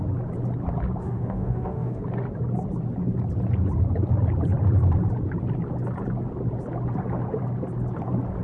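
Subliminal audio track: a steady low drone with a dense rumbling wash over it and no audible words, the delta-wave background that masks the recorded affirmations.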